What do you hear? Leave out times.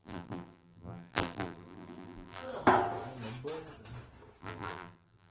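A few sharp knocks and clatter of kitchen doors and things being handled.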